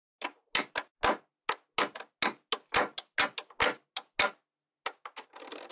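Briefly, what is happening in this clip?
Small magnetic balls clicking sharply as they snap together one strip at a time. There are stretches of dense rattling clatter as rows are laid and pressed into the slab.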